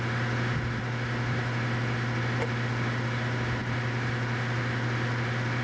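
Air conditioner outdoor condenser fan motor running with a steady hum and whoosh of air, with no compressor sound under it: the compressor is not kicking on.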